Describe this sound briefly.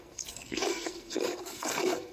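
Chunks of hard ice being chewed with the mouth close to the microphone.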